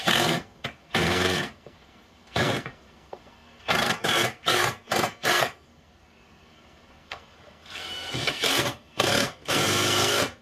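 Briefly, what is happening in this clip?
Cordless power driver run in a dozen or so short trigger bursts, in two groups, driving screws up in the wall cabinet while an over-the-range microwave is mounted beneath it.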